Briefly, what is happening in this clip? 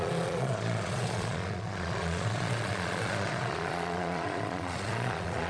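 Demolition derby pickup trucks' engines revving hard, the pitch rising and falling again and again as the trucks push and manoeuvre.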